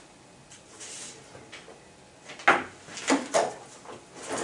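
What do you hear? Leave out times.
A backpack being handled and packed: a series of short rustling and zipper sounds with a few light knocks of items set on a table.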